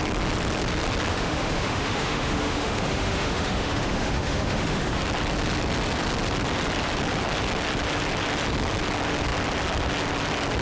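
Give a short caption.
Racing go-kart engine running flat out under an onboard camera, its note holding nearly steady. Wind buffets the microphone at speed.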